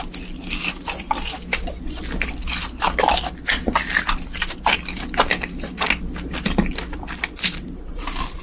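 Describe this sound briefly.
Close-miked chewing of crispy fried chicken nuggets.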